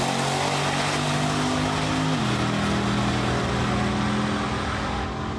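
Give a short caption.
Race cars at full throttle in roll races, engines climbing in pitch and dropping back at each upshift. There are two runs.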